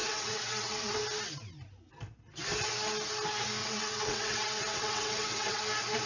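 Immersion stick blender running in a stainless steel pot of raw cold-process soap batter (oils and lye solution), blending it toward a light trace. It runs steadily for about two seconds, cuts off and winds down, then starts again about a second later and runs on.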